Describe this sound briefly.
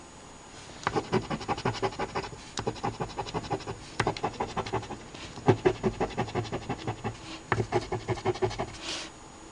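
A coin scratching the scratch-off coating of an instant lottery ticket in quick back-and-forth strokes. It comes in about six short bursts with brief pauses between them.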